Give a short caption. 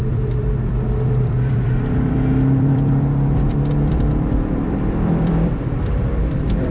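Volkswagen Golf 7 GTI TCR's turbocharged 2.0-litre four-cylinder engine heard from inside the cabin, its pitch falling and rising several times with throttle and gear changes while driving. A steady low road rumble runs underneath.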